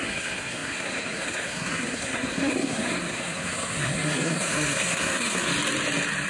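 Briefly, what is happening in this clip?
Rivarossi HO-scale GG1 electric locomotive model running around the layout track, a steady whir of its motor and gears with the wheels rolling on the rails, just serviced with its axles freshly oiled.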